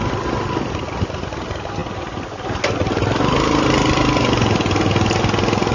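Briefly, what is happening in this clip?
Steady engine and road noise of a moving vehicle.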